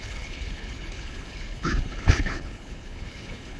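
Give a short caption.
Fast river current rushing over a riffle in a steady hiss.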